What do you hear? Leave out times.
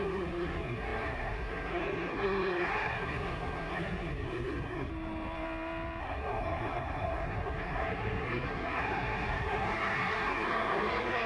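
Yamaha middleweight race motorcycle engine heard onboard at racing speed, held at high revs, its pitch sagging slowly and climbing again through the corners with a few sudden jumps in pitch.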